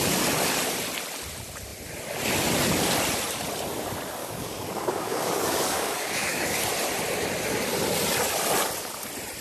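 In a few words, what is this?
waves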